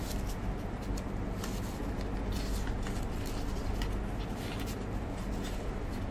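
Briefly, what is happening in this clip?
A sheet of origami paper being folded and creased by hand: faint, scattered rustles and crinkles, with a few sharper crisp snaps and scrapes as fingers press and run along the folds, over a low steady hum.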